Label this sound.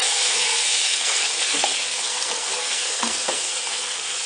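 frying meat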